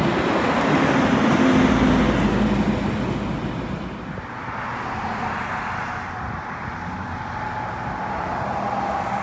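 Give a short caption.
Road traffic at an intersection.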